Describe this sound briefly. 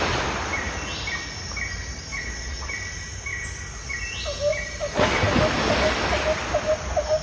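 Garden birds singing and chirping, with runs of rapidly repeated notes.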